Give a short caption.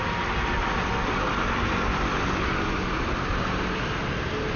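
Road traffic passing on a city street.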